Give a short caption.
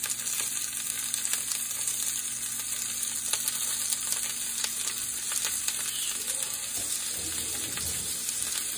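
Stir-fry of bean sprouts, cabbage, carrot and minced pork sizzling in a frying pan, a steady hiss with frequent small crackles.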